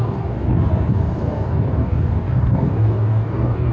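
Road traffic on a multi-lane city street: cars passing below, heard as a steady low rumble.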